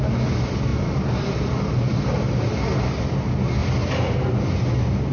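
A steady mechanical drone: a low hum under a constant rushing noise.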